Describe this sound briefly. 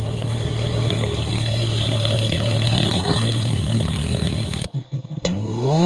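Can-Am Maverick X3's turbocharged three-cylinder engine running at a steady speed, with a rattling noise from the studded tires on ice.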